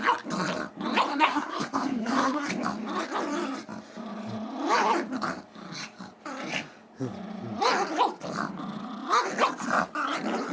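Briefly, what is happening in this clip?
Two small dogs, a Yorkshire terrier and a Chihuahua–Yorkie mix, growling in a playful tug-of-war over a squeaky toy. The growling goes on almost without pause, broken only by a few short gaps.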